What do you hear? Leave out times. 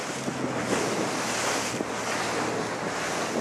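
Wind buffeting the microphone over choppy sea water slapping around an inflatable zodiac boat.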